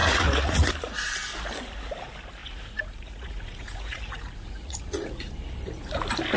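River water splashing and trickling around a wetsuited diver at the water's edge, with a few light knocks. A rumbling gust for the first second ends in a sharp thump.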